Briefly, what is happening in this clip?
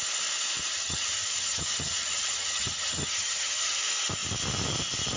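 Electric angle grinder with a cut-off disc running steadily with a high hiss, as the wood-screw ends set into a plastic speedometer drive gear are ground down against the spinning disc. Short ticks are scattered through it.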